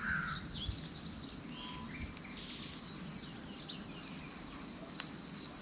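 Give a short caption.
Crickets chirping: a continuous, fast-pulsing high trill that holds steady throughout, with scattered faint short chirps around it.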